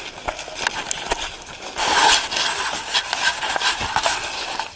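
Footsteps outdoors: irregular steps and scuffs, with a louder rustle about two seconds in.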